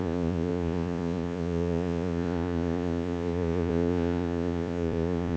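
Steady low rumbling background ambience with a faint, even hum and no distinct events.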